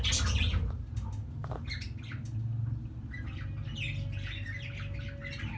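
Lovebirds squawking in two spells, at the start and again from about three seconds in, with a few light knocks as their nest is opened.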